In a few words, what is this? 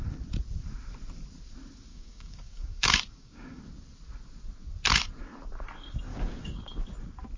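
camera shutter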